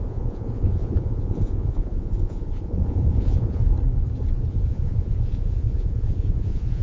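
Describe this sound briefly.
2023 Toyota RAV4 driving: a steady low rumble of tyres and road.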